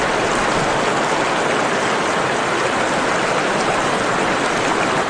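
Steady water-ambience noise, rushing and even, of the rain-or-stream kind used as a masking track; it fades out over the last second.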